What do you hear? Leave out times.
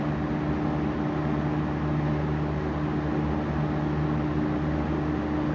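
Lakewood model 200 20-inch box fan (1995) running: a steady rush of air with an even hum from the motor under it.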